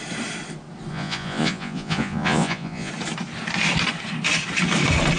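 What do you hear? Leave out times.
Handling noise from a ceiling light fixture being fitted: irregular scraping, rustling and light knocks as the wires are tucked into the ceiling opening and the fixture is pressed up against the ceiling.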